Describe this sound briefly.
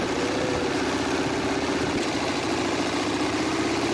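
Harley-Davidson Sportster's V-twin engine running as the motorcycle is ridden, heard with a steady rush of wind noise.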